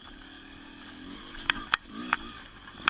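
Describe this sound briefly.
Dirt bike engine running and revving up and down as the bike rides a rough trail, with many sharp knocks and rattles from the bike jolting over bumps.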